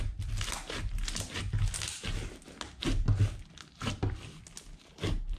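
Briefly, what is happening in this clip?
Hands squishing and kneading a large glitter slime: wet crackling and popping as trapped air pockets burst under the fingers.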